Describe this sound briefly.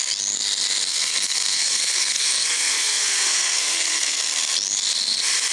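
Bosch GWS660 angle grinder running free at full speed with a steady high whine.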